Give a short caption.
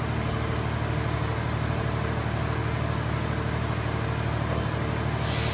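Scrap car shell baler's hydraulic power unit running with a steady drone while its grab arm works.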